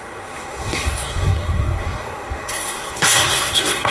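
A disc golf putt strikes the lower metal band of a Discatcher basket with a single sharp clank that rings briefly, about three seconds in. The putt was too short to reach the chains.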